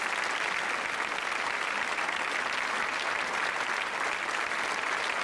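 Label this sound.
applause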